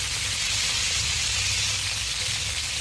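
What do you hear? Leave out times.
Vinegar-soaked pieces of tulingan (bullet tuna) sizzling in hot oil in a wok.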